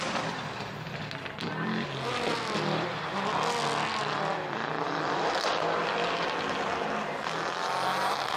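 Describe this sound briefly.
Subaru Legacy RS Group A rally car's turbocharged 2.0-litre flat-four boxer engine driven hard, its pitch repeatedly climbing and dropping through gear changes. A few sharp cracks come through.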